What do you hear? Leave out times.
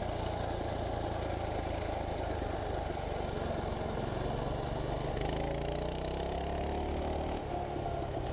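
A Coleman mini bike's small single-cylinder four-stroke engine running as it is ridden, its pitch shifting up and down with the throttle, under heavy wind noise on the microphone.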